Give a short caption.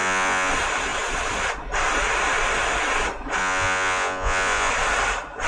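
Hot-air rework station blowing on a phone logic board to keep it hot while old solder is mopped off.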